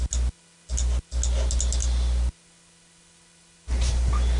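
Several sharp computer clicks, keys or mouse buttons, pressed while paging through presentation slides: two quick ones near the start, then a run of clicks in the following second. A low steady hum sits under them.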